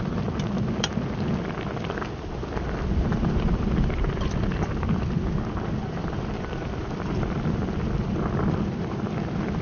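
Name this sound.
frying food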